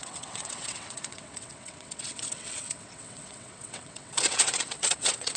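Low steady background hum, then near the end a quick burst of crinkling and rustling from fast-food paper packaging being handled.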